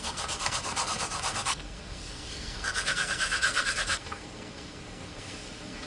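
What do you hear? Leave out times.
Colored pencil scribbling back and forth on paper in rapid strokes, shading in a drawing. It comes in two spells.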